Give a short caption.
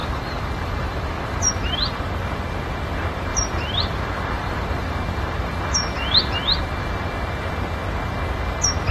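A bird calls faintly and over and over.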